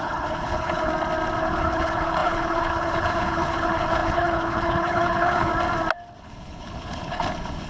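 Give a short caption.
Electric bicycle motor whining, its pitch rising slowly as the bike gathers speed.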